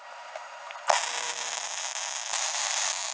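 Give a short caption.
MIG welder arc laying a weld on a steel tube frame.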